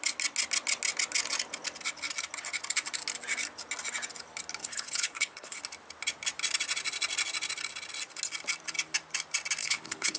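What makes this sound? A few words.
ratchet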